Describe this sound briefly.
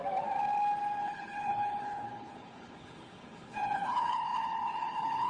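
Bansuri (bamboo flute) playing a slow line of raga Yaman: a held note slides down and climbs back, softens for a moment.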